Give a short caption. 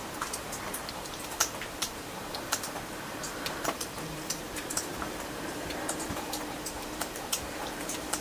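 Rain mixed with wet snow falling, heard as irregular sharp drips and ticks over a steady hiss.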